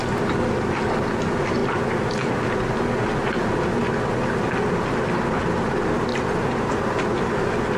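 A person chewing a mouthful of spaghetti squash with meat sauce, with faint, irregular small clicks of the mouth and food. A steady low room hum runs underneath.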